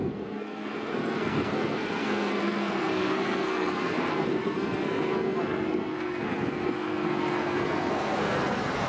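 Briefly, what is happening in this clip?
Off-road 4x4 driving over a rough, muddy dirt track: engine running with knocks and rattles from the rough ground.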